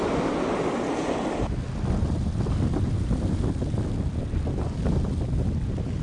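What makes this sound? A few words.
surf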